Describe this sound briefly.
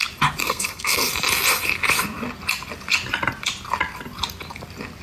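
Close-up chewing of cooked octopus tentacle: a steady run of wet, irregular mouth clicks and smacks from biting and chewing.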